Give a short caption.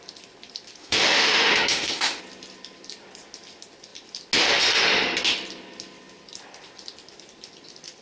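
Springfield XDM10 pistol firing 10mm Auto rounds.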